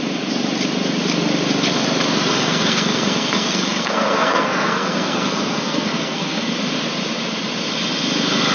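Road traffic passing: motor vehicle noise that swells and fades twice.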